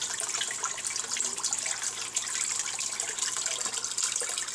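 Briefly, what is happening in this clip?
A stream of water pouring into a tank of water, a steady splashing and trickling hiss.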